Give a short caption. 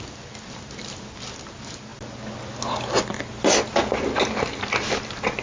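A few light clicks and scrapes of a spoon in the pan of soy sauce egg rice.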